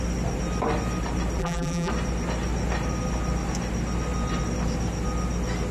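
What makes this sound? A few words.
winch motor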